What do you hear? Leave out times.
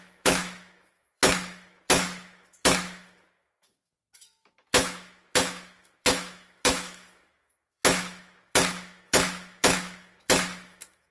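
PTR 9CT 9mm MP5-clone pistol fired semi-automatically.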